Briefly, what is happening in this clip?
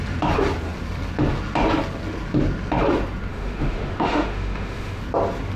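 A metal spatula scraping and tossing fried rice in a large steel wok.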